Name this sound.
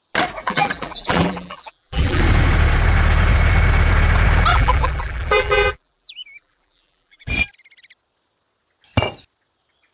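clay bricks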